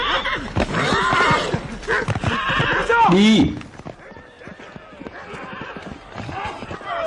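A horse galloping, its hoofbeats mixed with neighing, while dogs bark and yelp in pursuit. A loud cry about three seconds in is the loudest moment, and the sound then drops to a quieter stretch.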